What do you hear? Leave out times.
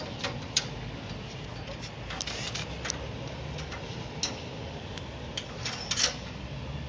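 Scattered metallic clicks and clinks of carabiners and clip hardware on a lifting platform's cage being handled, a dozen or so at irregular intervals, over a low steady hum.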